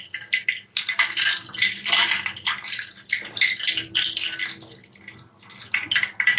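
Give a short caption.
A spoon stirring a steel pot of milk drink with jelly pieces: the liquid sloshes and splashes in repeated irregular bursts, with the spoon knocking against the pot now and then.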